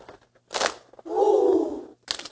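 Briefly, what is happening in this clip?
Step team stepping on a wooden stage.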